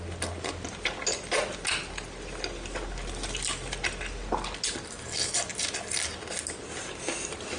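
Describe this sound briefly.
Close-miked eating sounds: shell-on shrimp and raw seafood being handled, dipped in sauce and chewed, giving irregular wet clicks and crackles.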